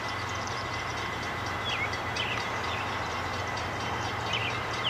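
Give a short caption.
Freight train rolling by with a steady rumble and wheel noise.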